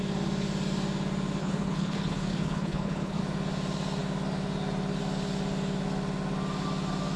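Air compressor under a Keihan electric train standing at the platform, running steadily: a loud, low, fast-pulsing drone with steady higher tones over it.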